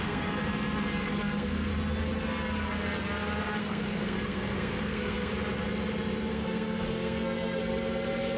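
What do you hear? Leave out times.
Quadcopter with Turnigy brushless motors flying with a hanging payload: a steady propeller whine and hum whose pitch drifts slightly as it holds and manoeuvres.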